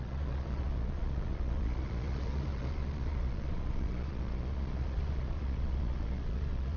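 Steady low rumble of a boat under way: engine noise and rushing water, with wind buffeting the microphone.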